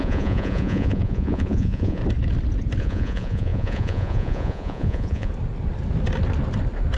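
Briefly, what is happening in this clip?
Wind rushing over the camera microphone and a mountain bike's tyres rolling over a rough dirt trail at speed, with constant small clicks and rattles from the bike over bumps. The noise dips briefly a few times.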